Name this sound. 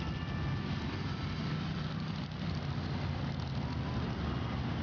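motorcycles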